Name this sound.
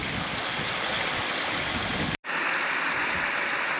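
wind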